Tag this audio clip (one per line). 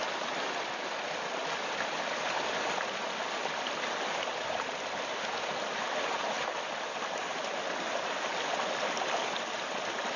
Pools
Waterfall